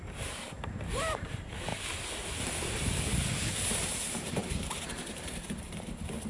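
Snowboard sliding down a snowy slope: a steady scraping hiss of the board's base over the snow, with wind buffeting the microphone. A short knock near the end.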